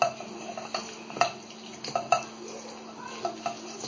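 A steel frying pan and spatula knocking and scraping against the rim of a stainless steel mixer-grinder jar as cooked masala is tipped into it: a string of irregular metallic clinks with short ringing, over a faint steady hum.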